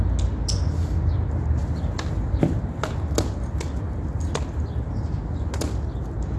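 Irregular sharp taps and splats as paint is flicked by hand onto a canvas, a dozen or so strikes spaced unevenly, over a steady low background rumble.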